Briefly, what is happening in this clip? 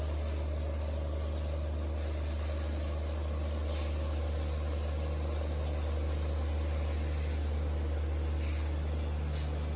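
Departing Rajdhani express train passing close: its electric locomotive and diesel luggage, brake and generator car go by with a loud, steady low hum.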